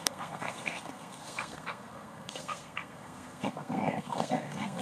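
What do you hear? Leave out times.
Two dogs play-fighting.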